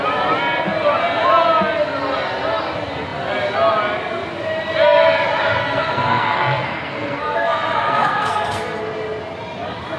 Iris St, Kiryat Ono, Israel - Jewish Leil Seder durnig quarantine April 2020
Jewish Leil Seder durnig quarantine April 2020
מחוז תל אביב, ישראל